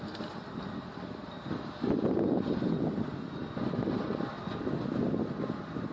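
Hand-held gas heating torch burning with a rushing noise as it heats a pipeline joint, softening the coating and activating the adhesive of a heat-shrink poly sleeve. The rush grows louder about two seconds in and wavers from then on.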